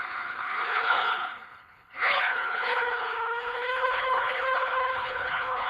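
Small racing quadcopter's brushless motors whine: they spin up and back down briefly and nearly stop about two seconds in, then spin up sharply and settle into a steady, high-pitched whine as the quad lifts off.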